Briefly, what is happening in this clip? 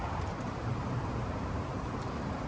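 Steady city traffic noise with a low rumble.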